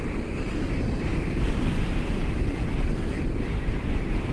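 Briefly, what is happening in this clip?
Steady wind noise on the camera's microphone from the airflow of a tandem paraglider in flight.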